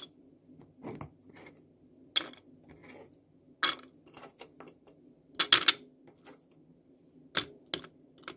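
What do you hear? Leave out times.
A few scattered knocks and clicks.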